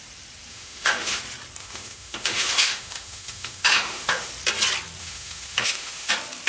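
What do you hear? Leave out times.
Ground meat and onions sizzling on a hot flat-top griddle, while metal spatulas scrape and clack against the steel plate in quick runs of strokes. The scraping comes in two spells, with a stretch of plain sizzling between them.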